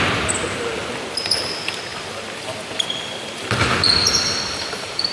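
Basketball shoes squeaking on a hardwood court in short, high chirps, with a basketball bouncing. The loudest bounce lands about two-thirds of the way through and rings on in the hall.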